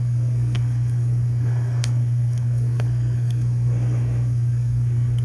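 Steady low hum, with a few faint clicks and soft rustles as hands work twine and small scissors; one sharper click about one and a half seconds in.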